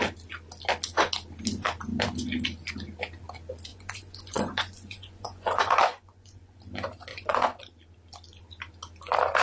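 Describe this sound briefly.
Close-up crunching and chewing of dry, brittle white sticks: a fast run of crisp crunches for most of the time.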